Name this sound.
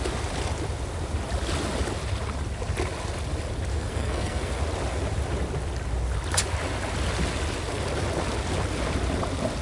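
waves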